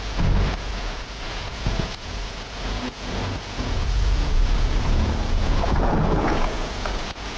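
Water rushing and sloshing against a camera mounted on a speargun as it moves underwater and breaks the surface, with a louder surge of splashing and bubbling about five and a half seconds in.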